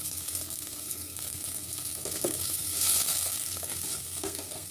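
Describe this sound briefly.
Sliced onions frying in hot oil in an aluminium pot, sizzling steadily as a metal spatula stirs them.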